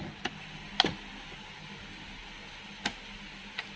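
Handling of an Acer Aspire 4732Z laptop's plastic case: a few short clicks and light knocks spread over the few seconds as the lid is shut and the machine is turned over onto its lid.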